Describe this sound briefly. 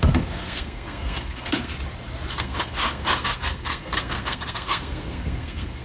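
Foam brush dabbing and scrubbing paint onto a stretched canvas.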